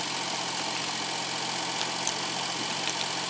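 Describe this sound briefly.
An engine running steadily.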